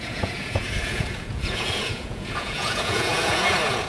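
Radio-controlled monster truck's motor and gears whirring in a few surges of throttle as its wheels churn through snow, with the pitch rising and falling near the end.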